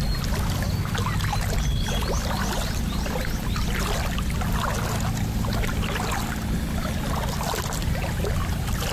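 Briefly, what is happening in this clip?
Small ripples of calm sea lapping and trickling in shallow water over rock and sand, in many small irregular splashes, over a steady low wind rumble on the microphone.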